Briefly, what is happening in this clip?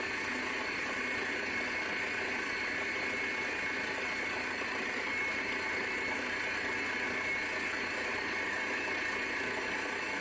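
Borewell drilling rig running steadily while drilling through rock: a loud, unbroken din of the rig's engine and air compressor, with compressed air blasting rock dust up out of the bore.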